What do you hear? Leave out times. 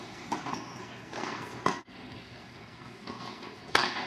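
Tennis balls being struck by rackets and bouncing on an indoor hard court: a string of sharp hits spread through.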